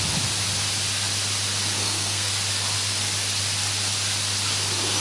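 Steady hiss of a microphone's recording noise with a low, even electrical hum under it.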